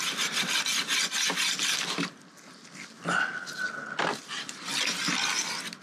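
Linear rail carriage being slid quickly back and forth along its steel rail while soaking in mineral spirits to flush out the shipping grease, making a rapid run of rasping strokes. The strokes stop for a moment about a third of the way in, where a short steady tone sounds, then start again.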